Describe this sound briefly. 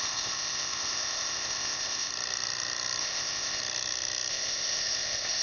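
Small model Stirling engine running steadily, its crank, piston and flywheel giving a fast, even mechanical rattle.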